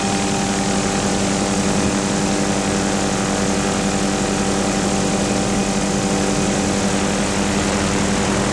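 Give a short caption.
Steady engine drone of the aircraft filming from the air: an even hum of several held tones under a hiss, unchanging throughout.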